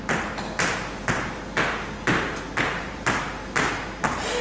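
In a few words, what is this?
footsteps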